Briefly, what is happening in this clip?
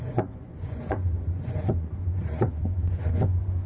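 A kitchen knife slicing a head of cabbage into thin shreds on a wooden cutting board.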